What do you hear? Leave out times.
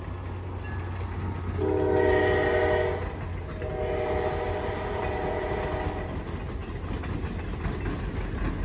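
Mass Coastal diesel locomotive passing with its engine rumble building, sounding a multi-note air horn in four blasts, the last held longest.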